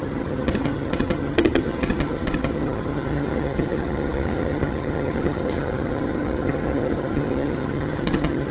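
Poker machine buttons being pressed in two quick runs of short clicks, the first near the start and the second near the end, while the bet and denomination are changed. Under them is a steady hum of the gaming room.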